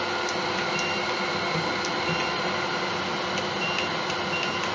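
Laguna wood lathe running steadily at pen-turning speed with the antler blank spinning and no tool on it yet: an even machine hum holding several fixed tones, with a few faint ticks.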